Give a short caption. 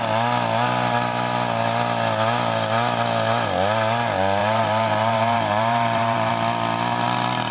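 Two-stroke chainsaw running at high revs as it cuts through a log, its engine note wavering with the load.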